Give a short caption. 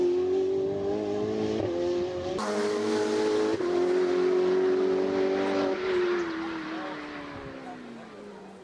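Ferrari 488 Evo's twin-turbo V8 race engine under hard acceleration, its note repeatedly climbing and dropping through gear changes. The sound breaks off and restarts abruptly several times.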